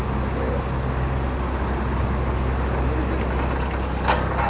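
A steady low machine hum, like a running engine, with a few short, sharp clicks near the end.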